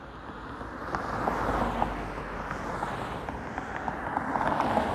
Wheels clacking on joints between concrete road slabs
The road here is made of large concrete slabs with gaps between
Berlin, Germany, 1 November 2011